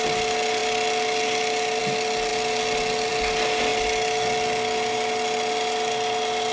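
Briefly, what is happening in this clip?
Stroboconn strobe tuner running: its A440 reference pitch sings as a steady tone, with a fainter higher tone, over the low hum of its drive motor and gearbox.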